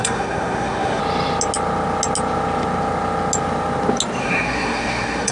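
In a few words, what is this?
computer mouse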